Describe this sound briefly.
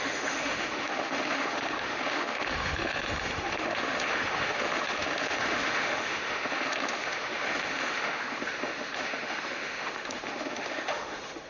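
Mountain bike rolling over a dry gravel and sand track: a steady crunching hiss from the tyres, with frequent clicks and rattles from the bike and a few dull thumps over bumps.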